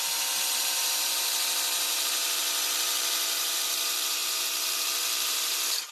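Cordless handheld tire inflator running steadily, its small compressor pumping air into a bicycle tire, then cutting off abruptly about five and a half seconds in once the tire reaches about 25 psi.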